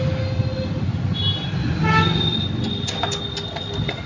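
Steady background traffic rumble, with a vehicle horn tooting briefly about two seconds in. A few light clicks come near the end.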